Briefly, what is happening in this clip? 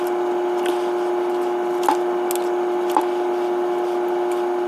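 A steady, even hum with four sharp clicks.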